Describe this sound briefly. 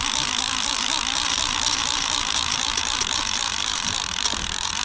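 Fishing reel cranked steadily, reeling in line.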